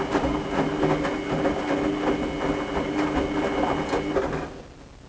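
Haier front-loading washing machine tumbling a wet load: a steady motor hum and whine from the turning drum, with the clothes and water sloshing and pattering inside. It cuts off about four and a half seconds in.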